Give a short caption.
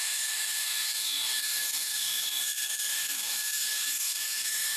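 Compact trim router running at a steady high whine as it routes along the edge of a pine board.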